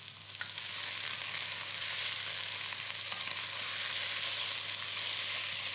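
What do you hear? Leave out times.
Chopped vegetables (shallots, fennel, celery, red pepper and fresh tomatoes) sizzling in hot oil in a heavy-bottomed pot while a spoon stirs them, as they sweat over a medium heat.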